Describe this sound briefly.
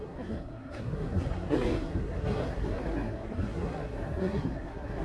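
Cabin running noise of the JR East KiHa 110 diesel railcar KiHa 110-135 under way: a steady low rumble from its DMF14HZA diesel engine and running gear, with the wheels clacking over rail joints.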